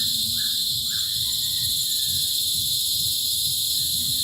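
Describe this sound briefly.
Steady, dense chorus of crickets and cicadas.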